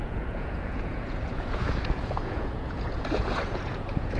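Wind buffeting the microphone over choppy lake water washing against a concrete pier wall, a steady rushing noise with a few faint clicks around the middle.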